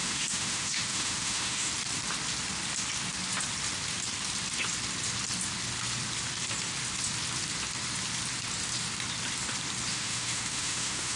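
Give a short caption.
Steady rain: a dense patter of drops, with a few louder single drops standing out above it.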